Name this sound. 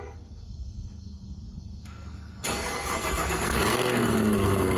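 car engine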